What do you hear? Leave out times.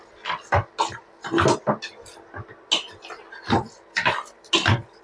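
Raw pork chunks being mixed by hand with seasonings in a stainless steel pot.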